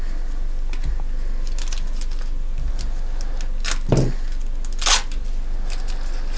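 Plastic wrapper of a Bowman Chrome baseball card pack being torn open and crinkled by gloved hands: a few short tearing rustles, the loudest about four and five seconds in.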